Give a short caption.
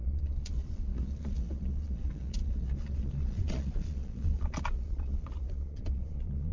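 Inside a moving car: a steady low rumble of engine and tyres on a snow-covered road, with occasional small clicks and knocks from the cabin.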